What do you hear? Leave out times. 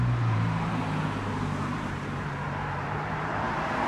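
Road vehicles: a steady engine hum.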